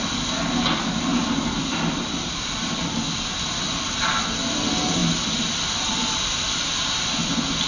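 Wind blowing steadily, a constant rushing noise with no distinct events.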